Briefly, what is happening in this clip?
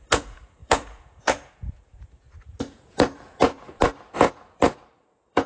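A hammer is driving nails into crossed wooden poles.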